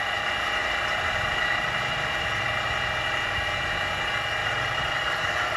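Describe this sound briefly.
Milling machine running in a spiral-milling setup, its motor, belt drive and change-gear train turning the rotary table and table feed together, with a steady machine whine.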